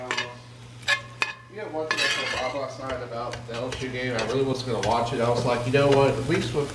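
Metal spoon stirring and scraping diced onions and bell peppers in a pot, the vegetables starting to sizzle, with clinks of the spoon against the pot.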